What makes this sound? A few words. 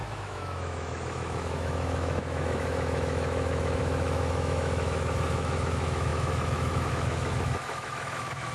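car engine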